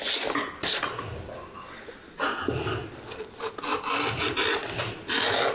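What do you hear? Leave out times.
Scraping and rubbing on a boot, like a brush or rasp worked by hand. It starts as irregular strokes.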